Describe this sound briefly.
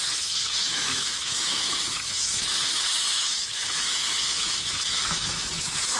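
Steady, loud rushing hiss of a snowboard sliding and carving over groomed snow, mixed with wind rushing over the action camera's microphone as the rider descends at speed.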